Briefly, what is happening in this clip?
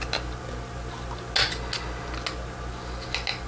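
Scattered small clicks of a flat-blade screwdriver prying the interface adapter off a 2.5-inch laptop hard drive's connector pins.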